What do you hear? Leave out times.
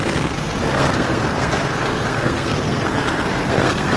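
Stiff headwind howling and buffeting on the microphone of a keychain camera strapped under a hexacopter's battery, over the steady drone of the S650 hexacopter's electric motors and propellers.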